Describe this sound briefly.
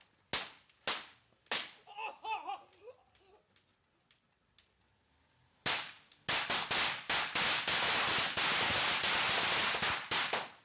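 Prop guns firing blanks in a staged execution. First come single shots and short volleys.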